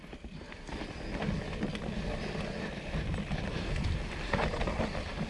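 Mountain bike riding down a dirt trail: a steady rush of tyres rolling over earth and leaf litter, with a few knocks from bumps.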